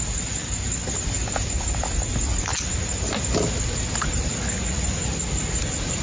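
Light clicks and taps of a screwdriver and small metal carburetor parts being handled as the carburetor's top cap is unscrewed and lifted off, with one sharp click about two and a half seconds in. A steady high insect trill runs underneath.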